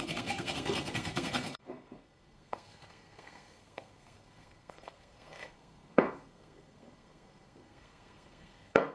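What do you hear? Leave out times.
Wire whisk beating egg and sugar in a glass mixing bowl.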